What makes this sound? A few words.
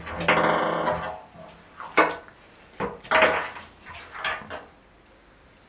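ping pong ball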